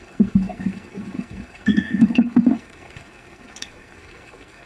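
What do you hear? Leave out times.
Steady trickle of running water.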